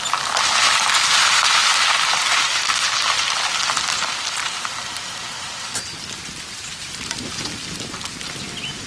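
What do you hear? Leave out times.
Car tyres crackling and popping over gravel as a Buick LeSabre rolls up to a farm gate.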